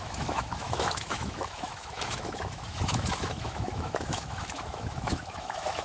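Lake water sloshing and splashing around a wading angler's legs and hands, with wind buffeting the microphone as a low rumble. Near the end there is a splash as the released carp kicks away.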